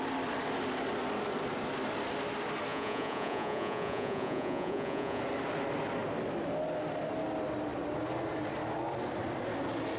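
Race truck engines running on a dirt oval track: a steady, loud drone with several engine notes that rise and fall slightly as the trucks circle.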